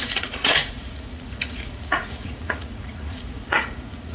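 Stack of Panini Absolute football cards being flipped through in gloved hands: about half a dozen faint, irregular clicks and taps as cards are slid off the stack.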